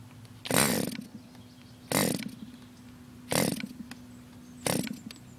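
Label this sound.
model airplane engine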